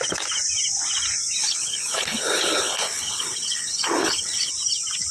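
Outdoor ambience: a steady high-pitched insect drone with a bird's short chirps repeating over it. A few sharp clicks and two brief noisy rustles come about two and three and a half seconds in.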